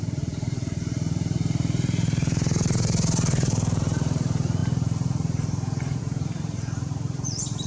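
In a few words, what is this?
vehicle engine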